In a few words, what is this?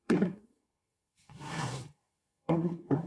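hazelnuts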